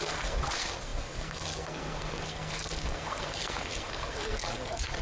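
Kayak paddle strokes in calm seawater: the blades dip and splash on alternate sides, with small water splashes and a low rumble beneath.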